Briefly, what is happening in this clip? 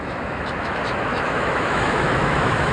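Sea surf on a pebble beach.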